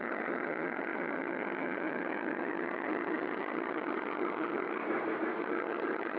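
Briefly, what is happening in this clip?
O scale model freight train rolling past.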